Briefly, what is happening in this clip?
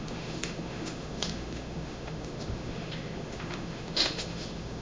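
Snow crab legs being cracked and eaten: scattered sharp shell cracks and snaps.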